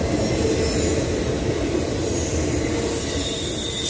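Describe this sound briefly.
Double-stack intermodal container train rolling past: a steady rumble of wheels on the rails.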